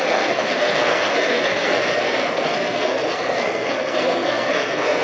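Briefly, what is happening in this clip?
S gauge model freight train of American Flyer gondola cars rolling steadily along two-rail track: a continuous clatter of small metal wheels clicking over the rails.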